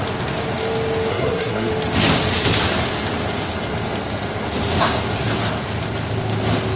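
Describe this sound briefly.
Inside a moving bus.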